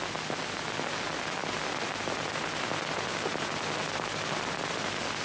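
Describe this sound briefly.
Steady hiss and crackle of an old film soundtrack, with many small clicks and a faint low hum.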